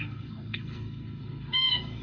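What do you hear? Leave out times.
Downy raptor nestling giving shrill, repeated begging calls while being hand-fed meat.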